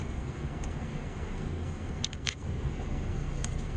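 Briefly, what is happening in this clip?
Road and engine noise heard inside a moving car's cabin: a steady low rumble.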